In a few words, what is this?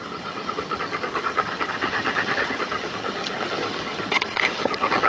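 dog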